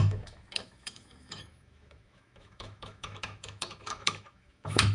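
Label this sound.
metal parts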